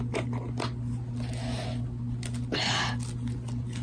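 Light clicks and taps of plastic Lego bricks as a built Lego figure is handled and turned, with a short noisy swish a little under three seconds in.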